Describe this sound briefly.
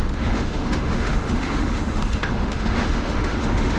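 Mountain bike descending a dirt singletrack at speed: steady rumble of the knobbly tyres rolling over packed dirt and wind rush on the camera microphone, with scattered knocks and rattles from the bike over bumps.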